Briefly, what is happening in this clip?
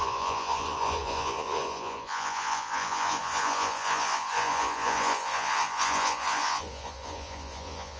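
Hand-cranked rotary drum grater grinding shelled walnuts into crumb, in three long spells of rasping cranking.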